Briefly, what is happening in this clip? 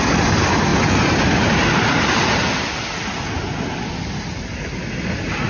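Sea waves breaking and washing up a sandy beach, the surf swelling louder and easing off in turn as each wave comes in.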